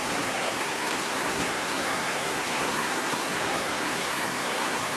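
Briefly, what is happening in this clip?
Rain-swollen creek running.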